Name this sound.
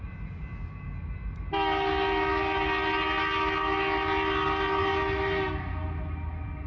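train horn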